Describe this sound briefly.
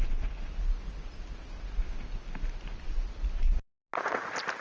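Fast, flood-swollen creek water rushing around a kayak, with a steady low rumble of wind on the microphone.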